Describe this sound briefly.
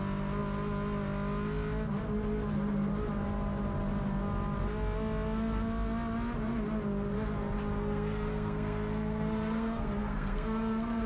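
Honda K24A four-cylinder engine of an EG6 Civic race car, heard from inside the cabin, running hard on track.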